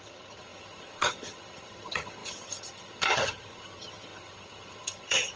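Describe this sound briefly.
Sharp clicks and taps from a black picture frame being handled and opened on a tabletop.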